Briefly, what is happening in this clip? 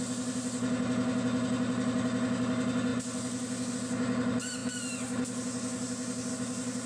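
Air compressor running steadily with a constant hum, under the hiss of compressed air from a gravity-feed spray gun spraying paint. The high hiss drops back and returns a few times as the spraying stops and starts.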